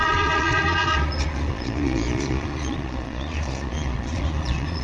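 A vehicle horn sounds once, held steady for about a second, over a low steady rumble of distant traffic.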